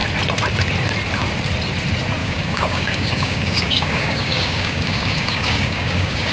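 Puppies lapping from a plastic cup: faint soft clicks over a low steady hum, with a few brief high squeaks in the middle.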